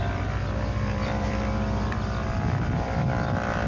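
Small propeller airplane's engine running with a steady drone. From about two and a half seconds in, wind buffets the microphone and grows to the loudest sound near the end.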